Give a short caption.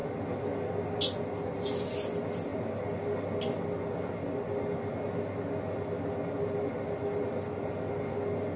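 Steady machine hum with several held tones, unchanging throughout.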